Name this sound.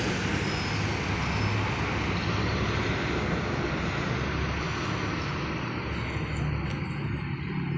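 engine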